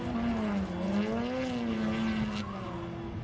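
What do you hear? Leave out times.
Citroën 3CV race cars' air-cooled flat-twin engines running flat out at high revs.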